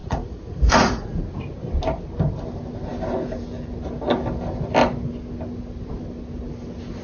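Rocker power switch of a vintage electric hot plate snapping on with one sharp click about a second in, followed by several softer clicks as the control knob beside it is turned. A faint steady hum runs under the second half.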